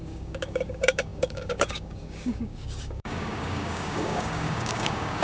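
A quick run of sharp clinks and clicks as a travel mug and its lid are handled, over a low car-cabin hum. About two-thirds of the way in it cuts to steady outdoor background noise.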